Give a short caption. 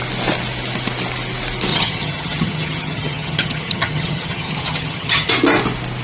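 Thin plastic sheeting crinkling and rustling as it is handled and peeled off a freshly ironed petal.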